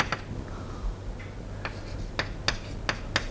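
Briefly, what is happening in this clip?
Chalk writing on a blackboard: faint, short, irregular taps and clicks, about a dozen, as the chalk strikes and strokes the board.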